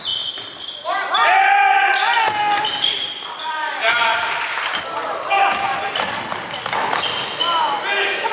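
Basketball game in a gym: rubber-soled sneakers squeaking sharply and often on the hardwood floor, a basketball bouncing, and players' shouts, all echoing in the hall.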